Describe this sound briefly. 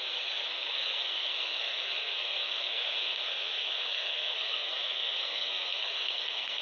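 Bat echolocation calls heard through a Magenta Bat5 heterodyne bat detector, rendered as sharp clicks over the detector's steady hiss.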